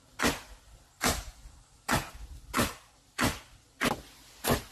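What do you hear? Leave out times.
Bamboo being chopped with a bladed tool.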